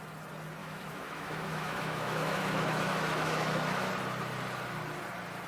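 A vehicle passing by: an engine hum and road noise that swell to a peak about two and a half to three and a half seconds in, then fade away.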